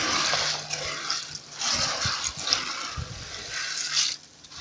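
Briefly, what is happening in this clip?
Small plastic moving-bed biofilter media pieces rattling and swishing as a hand stirs them in a water-filled filter drum.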